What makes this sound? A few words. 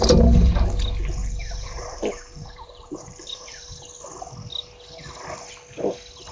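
elephant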